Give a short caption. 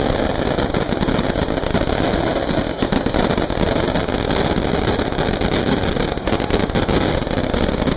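Large football crowd in the stands singing and shouting together, a loud, unbroken wall of voices.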